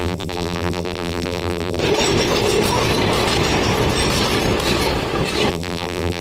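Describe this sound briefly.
State Railway of Thailand blue-and-orange diesel railcar set rolling slowly past, its engines running under a steady rumble, with scattered clacks as the wheels cross rail joints and points.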